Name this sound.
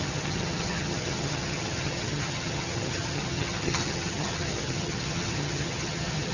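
ambient noise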